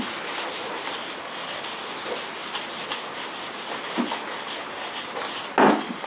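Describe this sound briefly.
A whiteboard eraser rubbing over the glossy page of a wipe-clean activity book, wiping off marker lines in a soft steady scrape.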